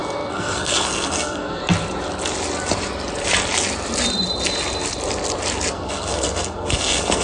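Wooden spatula stirring and folding a thick mass of cooked black glutinous rice in a wide metal pan: wet squishing and scraping, with a few sharp knocks of the spatula against the pan.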